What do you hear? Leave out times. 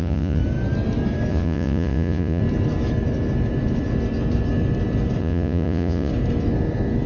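Jet airliner engines heard from inside the passenger cabin on the ground, a steady rumble and hum.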